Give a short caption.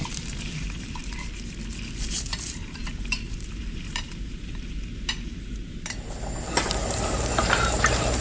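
Soft scattered clicks and knocks over a low hum.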